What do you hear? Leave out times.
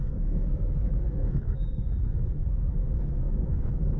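Steady wind buffeting the microphone of a camera on a bicycle coasting downhill, with tyre noise from the road. It is a constant low rumble that does not change.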